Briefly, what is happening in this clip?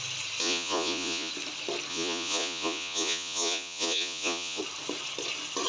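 A metal spatula stirring and mashing ground spices into sizzling oil and tomato in a pan: a steady sizzle of the masala frying.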